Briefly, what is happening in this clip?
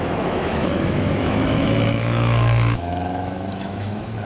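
Street traffic of motorcycles and cars passing. One engine grows louder and rises in pitch.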